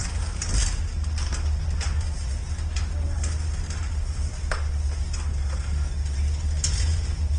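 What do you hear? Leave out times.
Shopping cart rolling over a concrete floor: a continuous low rumble from its wheels, with scattered clicks and rattles.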